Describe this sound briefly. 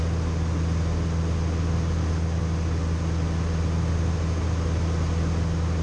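Cessna 172M's four-cylinder Lycoming O-320 engine and propeller droning steadily in flight, a constant low hum heard in the cabin.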